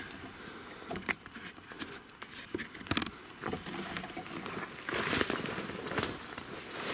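Rustling and crackling from brush and clothing as someone moves through forest undergrowth, with scattered sharp clicks, getting louder and denser in the second half.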